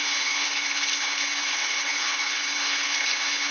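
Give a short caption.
Truck-mounted crane's engine and hydraulics running with a steady whine, the pitch dipping and rising several times as the hoist and boom work.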